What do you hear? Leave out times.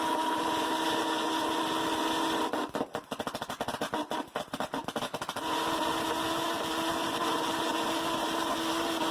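Tesla-valve pulse jet engine running with a loud, steady buzzing note.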